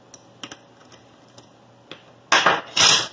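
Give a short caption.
Small metal parts and hand tools handled on a workbench: a few light clicks.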